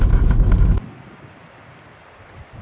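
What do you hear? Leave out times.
Campervan driving on a gravel road, heard from inside the cab: a loud steady rumble of tyres and engine with a constant crackle of gravel.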